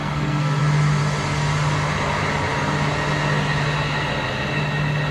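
Sound accompanying a dance performance: a steady low drone with a dense rushing noise over it, holding at an even level.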